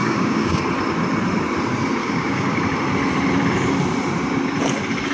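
Bus engine running steadily as the bus pulls away down the street, mixed with a steady hiss of outdoor street noise.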